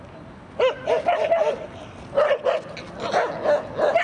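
Dogs barking in short, high-pitched yaps, a few spaced barks at first and then a rapid run of them from about two seconds in.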